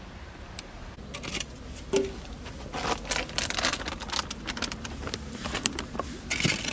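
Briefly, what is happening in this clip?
Dry cat kibble being poured from a crinkling plastic bag into foam trays, in three long noisy bursts of bag rustle and pattering pellets.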